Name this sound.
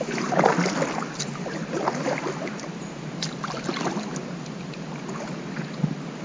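kayak paddle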